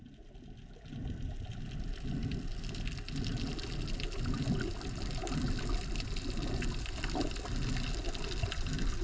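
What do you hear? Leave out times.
Muffled rushing and sloshing of water heard from underwater.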